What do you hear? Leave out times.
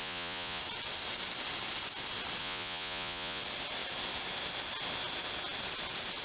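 Water pouring from a hose through a glass beaker into a running ultrasonic cleaning tank: a steady high hiss of rushing, splashing water and ultrasonic agitation.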